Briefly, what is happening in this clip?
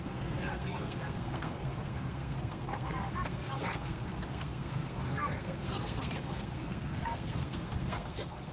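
Steady low hum inside an Airbus A319's cabin at the gate, with other passengers talking indistinctly and short rustles of paper as a folded safety card and entertainment guide are handled.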